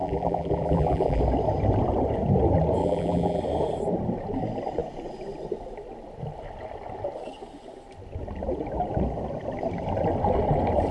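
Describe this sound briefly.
Scuba diver breathing through a regulator underwater.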